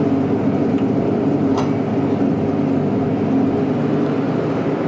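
Soft-serve ice cream machine running with a steady low hum while soft serve is drawn from its middle twist nozzle into a cone; a faint click about one and a half seconds in.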